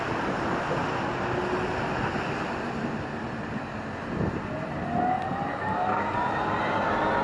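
Electric tram approaching on its rails over a steady hiss of street traffic and wind, with a brief low thump near the middle. From about four and a half seconds in, a rising electric whine from the tram's traction motors grows louder as it draws near.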